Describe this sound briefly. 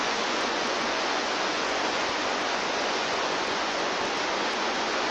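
Steady rushing of flowing water from an underground cave stream, even and unbroken.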